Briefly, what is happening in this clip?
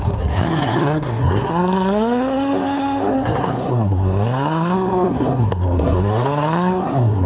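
Full-size demolition derby car's engine, with open exhaust stacks through the hood, revving up and dropping back again and again as the car accelerates.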